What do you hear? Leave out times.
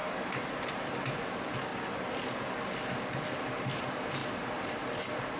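Ratchet wrench clicking as the battery terminal clamps are tightened.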